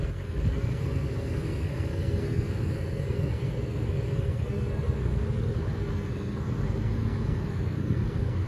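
Vehicle engine idling close by: a steady low rumble with a faint steady hum above it.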